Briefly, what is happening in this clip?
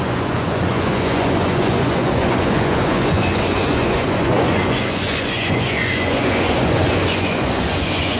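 Freight train of autorack cars rolling past close by: steady wheel-and-rail noise with clickety-clack and high wheel squeal that comes and goes.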